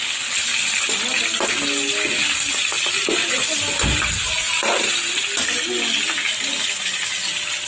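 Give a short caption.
Pieces of meat sizzling as they fry in a wok, with a steady hiss.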